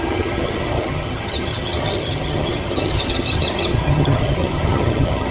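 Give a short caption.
A paper label being handled and stuck onto a glass jar: the backing paper peeled off and rustled, with a few sharp taps.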